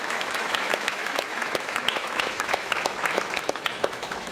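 Concert audience applauding, the clapping thinning out and fading away near the end.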